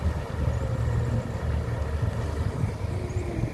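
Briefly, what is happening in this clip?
Steady low drone of sand-pumping machinery running.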